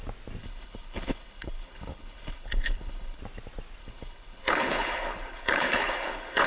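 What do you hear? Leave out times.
Pistol shots from a CZ SP-01 Shadow fired during a practical-shooting stage, in quick pairs and short strings, each with an echoing tail.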